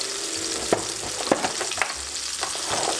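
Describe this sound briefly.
Salmon fillet frying skin-side down in hot olive oil in a nonstick pan.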